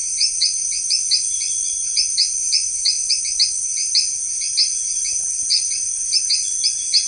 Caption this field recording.
17h30 primary / secondary forest mixed. Low impacted area (only walking trails). Exact localization to be verified/updated.